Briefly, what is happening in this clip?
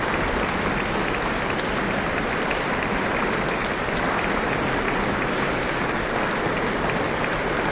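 Concert-hall audience applauding.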